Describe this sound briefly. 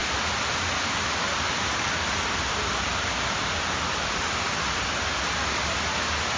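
Waterfall running: a steady, even hiss of falling water that does not change in level.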